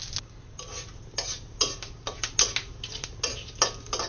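Whole spices (dried red chillies, cumin, cinnamon, cardamom, bay leaves) sizzling in hot oil in a kadai. They are stirred with a spatula in short scraping strokes against the pan, about two a second.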